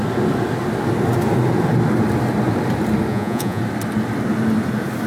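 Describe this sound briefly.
Supercharged Audi A6 heard from inside the cabin while lapping a race track.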